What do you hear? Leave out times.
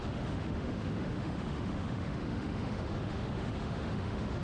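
Steady, loud rush of wind and engine noise, heard from a camera mounted under the wing of an Aeroprakt A22 light aircraft in flight. It is a deep, even rumble with no changes.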